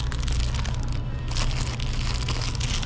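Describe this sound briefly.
Shiny plastic wrapper of a KitKat ten-pack crinkling irregularly as it is pulled off the shelf and handled, over a steady low hum.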